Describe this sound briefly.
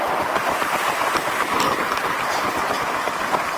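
Steady hiss of ocean surf and wash on a beach, picked up on a GoPro microphone.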